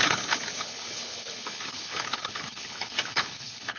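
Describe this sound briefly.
Lean ground turkey sizzling in a nonstick frying pan while a spatula breaks it up, with short scrapes and taps against the pan.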